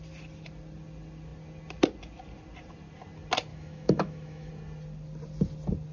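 A handful of short, sharp taps and pats from floured hands working at the table and dusting off flour, two close together about three and a half seconds in, over a steady low hum.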